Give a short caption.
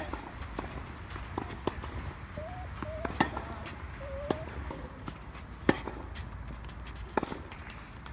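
Tennis rally on a clay court: sharp pops of rackets striking the ball.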